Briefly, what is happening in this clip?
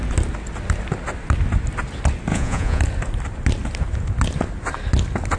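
A football being kept up while walking.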